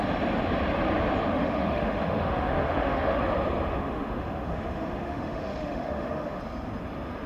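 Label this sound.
jet engine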